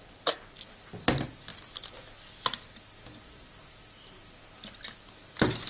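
Plastic bottles and a screw cap being handled on a tabletop: a few scattered clicks and knocks, the loudest about a second in and again near the end.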